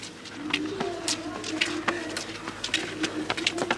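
Cross-country skier's poles planting and classic skis kicking on snow during an uphill climb: a run of short, irregular clicks and scrapes. A faint held tone sounds underneath from about a second in.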